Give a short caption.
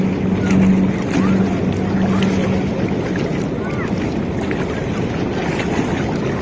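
Small choppy waves lapping against a stone riverbank, with wind buffeting the microphone.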